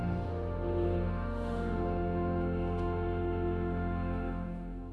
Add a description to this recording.
Inside the church at a mass. The sound of the outside church bells, the organ play and the singing of the catholic community. international village scapes - topographic field recordings and social ambiences